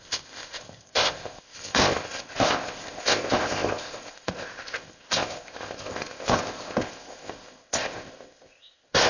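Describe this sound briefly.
Large leaves and their stems being cut with a knife and pulled from a leafy clump: leaves rustling and stems snapping in a string of sharp crackly bursts.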